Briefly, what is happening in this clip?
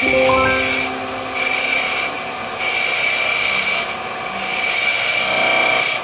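Turning gouge cutting a spinning golden cypress blank on a wood lathe.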